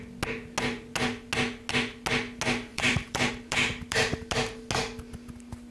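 Hammer tapping a flathead screwdriver into a steel freeze plug on a Chevy 4.3 engine block: about fourteen sharp metallic blows, roughly three a second, each with a short ring, stopping about four and a half seconds in. This drives the screwdriver tip through the plug to work it out of its bore.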